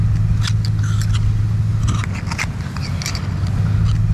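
Oyster knife clicking and scraping against oyster shells as an oyster is pried open, in short scattered clicks over a steady low hum.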